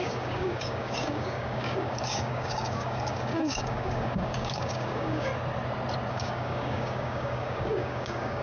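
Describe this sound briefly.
Metal canning lids and screw bands being set and twisted onto small glass mason jars.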